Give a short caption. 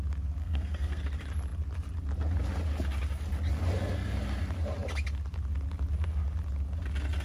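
Jeep engines running at low revs as the rigs crawl over rocks, a steady low rumble throughout.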